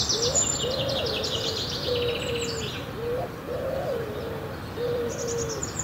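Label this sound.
birds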